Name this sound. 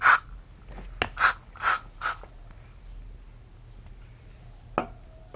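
aerosol spray can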